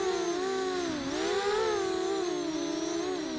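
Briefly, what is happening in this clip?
Racing quadcopter's electric motors and propellers whining, heard from on board, the pitch rising and falling over and over with the throttle.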